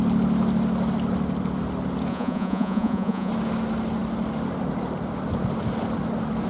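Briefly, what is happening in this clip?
Steady low engine drone, its pitch wavering slightly, over the wash of sea waves and some wind on the microphone.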